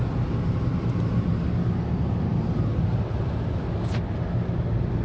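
Steady low rumble of tyre and engine noise heard inside a car's cabin while it cruises on a highway.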